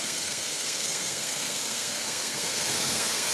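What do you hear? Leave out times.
Small waterfall pouring and splashing onto rock close to the microphone: a steady, high rushing of water.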